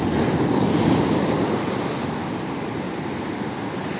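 Sea surf washing in over the shallows at the water's edge, a wave surging up about a second in and then drawing back.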